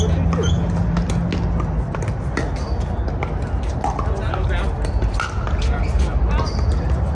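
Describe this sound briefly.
Pickleball play: sharp pops of paddles striking the hollow plastic ball at irregular intervals, some louder and close, others fainter, over a low background rumble.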